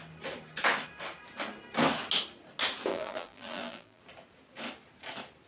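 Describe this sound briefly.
Cardboard refrigerator carton being unpacked: scissors snipping and clicking on the plastic packing straps.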